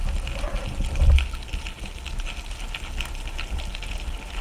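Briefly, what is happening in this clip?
Underwater ambience picked up by a submerged camera under a boat: a steady low rumble with scattered crackles and clicks.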